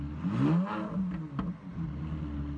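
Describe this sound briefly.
Ferrari 360 Modena's 3.6-litre V8 revved while stationary, with its variable exhaust valves open. It idles.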